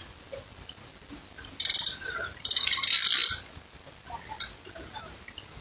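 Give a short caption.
A hooked fish thrashing at the surface by the bank.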